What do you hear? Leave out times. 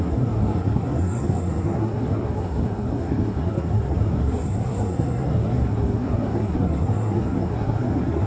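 Steady road and engine rumble inside a moving car's cabin.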